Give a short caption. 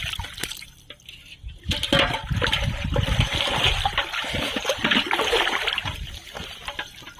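Shallow water splashing and trickling as a fish is shaken out of a plastic-bottle trap and a person wades and handles a pot in the water.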